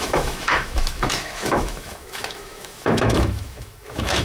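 Quick light footsteps on a wooden floor, then a few heavy wooden thumps at a bedroom door as it is handled, the loudest a little past the middle.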